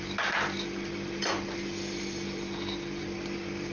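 Two light clinks of a small glass jar of baking soda being handled, about half a second in and again about a second later, over a steady low hum.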